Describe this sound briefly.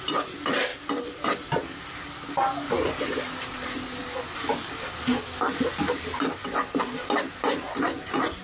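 Metal spoon scraping and tapping on a stainless steel pan while stirring bagoong alamang (shrimp paste) as it fries, over a light sizzle.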